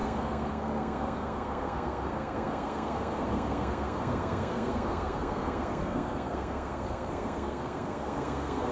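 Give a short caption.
Single-engine Piper PA-28-180 Cherokee's four-cylinder piston engine and propeller droning steadily as the light aircraft flies past.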